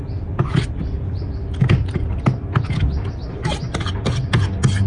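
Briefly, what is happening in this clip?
A metal fork clinking and scraping against a ceramic plate while eating.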